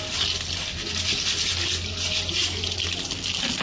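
Live crabs being scrubbed clean by hand one at a time, with scraping and splashing of water, and a sharp knock near the end.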